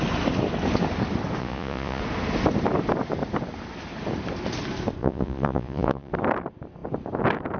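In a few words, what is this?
wind noise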